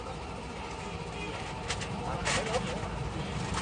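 A running engine nearby gives a steady low rumble. Over it come a few sharp metallic clicks as clutch parts are handled, and faint voices in the background.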